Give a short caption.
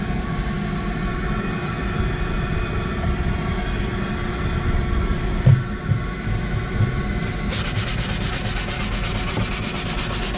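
Stiff hand brush scrubbing the soapy, ribbed rubber floor mat and pedals of a truck cab, a fast rasping run of short strokes.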